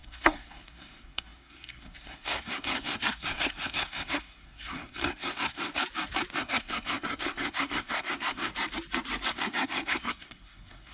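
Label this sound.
wood sawing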